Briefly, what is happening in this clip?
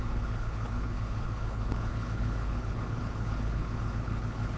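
Tractor engine running at a steady speed with the PTO driving the sprayer pump.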